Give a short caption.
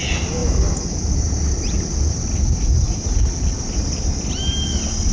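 Steady high-pitched insect chorus.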